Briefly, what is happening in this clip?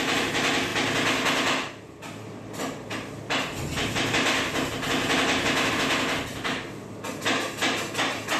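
Two steel spatulas chopping and scraping fast against the frozen steel plate of an ice cream roll machine, mashing marshmallows into the setting ice cream mix. A low steady hum comes first.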